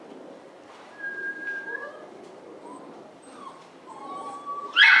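Puppy whining: several thin, high whines, some held steady and some sliding, then one loud yelp near the end.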